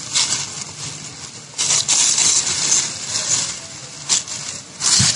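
Black plastic bag rustling and crinkling as it is handled, in several short bursts, the loudest about one and a half seconds in and near the end.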